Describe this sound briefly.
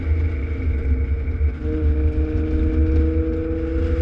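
Alfa Romeo GTV6's V6 exhaust heard from the back of the car while driving, a steady low rumble with the engine note rising and falling as the revs change.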